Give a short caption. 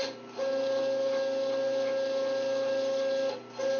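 Stepper motors of a homemade CoreXY 3D printer whining in a steady tone during long moves.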